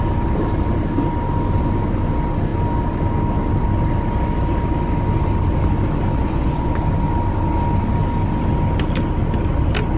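Steady low rumble of shipboard machinery, with a faint steady whine over it. A few light clicks come near the end as the pan is picked up.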